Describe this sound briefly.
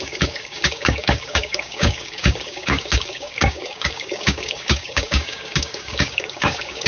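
Machete blades chopping and splitting green bamboo into strips.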